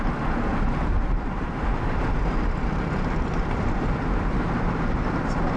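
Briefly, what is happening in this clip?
Steady roar of Snoqualmie Falls, a large waterfall.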